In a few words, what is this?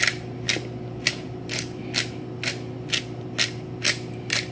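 pepper grinder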